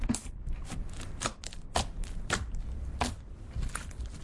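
Slime being pressed and poked by hand, giving sticky pops and crackles, including a white crunchy slime packed with foam beads. The pops come irregularly, about one or two a second.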